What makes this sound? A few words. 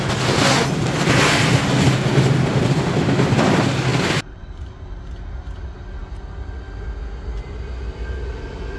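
train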